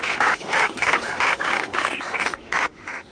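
Audience applauding, a dense run of claps that dies away about two and a half seconds in.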